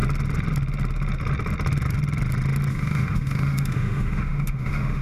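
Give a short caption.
Dirt bike engines running while riding a rough, rocky trail, with occasional knocks and rattles from the ride.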